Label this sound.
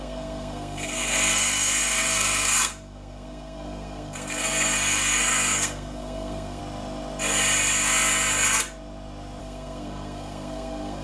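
bench grinder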